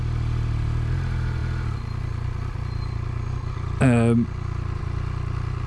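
Triumph Speed Triple 1200 RS's three-cylinder engine running steadily at low speed while the bike closes up on slowing traffic; its note drops a little about two seconds in. A brief vocal sound comes about four seconds in.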